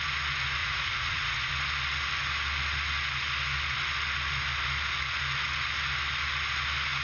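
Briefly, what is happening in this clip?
Steady rush of wind over an externally mounted GoPro in flight, with the low, even drone of the Pipistrel Virus ultralight's Rotax 912 engine and propeller beneath it, unchanging throughout.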